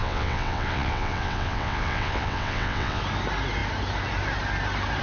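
A big flock of black-headed gulls calling over one another, with many short, harsh, overlapping calls above a steady low background noise. The calling breaks off suddenly near the end.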